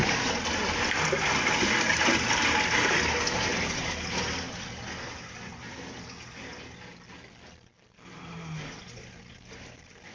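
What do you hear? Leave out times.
Water rushing and splashing in a stingray tank.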